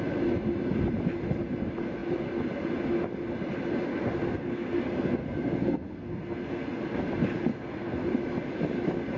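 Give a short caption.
Suburban train carriage running along the track, heard from the last carriage: a steady rolling rumble of wheels on rails with a steady hum and occasional knocks.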